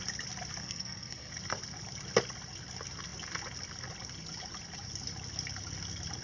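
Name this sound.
water trickle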